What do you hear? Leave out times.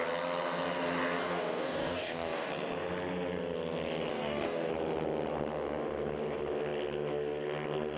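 A pack of 500cc speedway bikes racing, their single-cylinder engines running hard together, the pitch dipping and rising again as the riders ease off and open up through the turns.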